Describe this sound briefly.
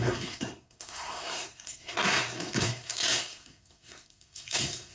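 Parcel wrapping being cut open with a small blade and torn apart by hand: irregular bursts of rustling and crinkling.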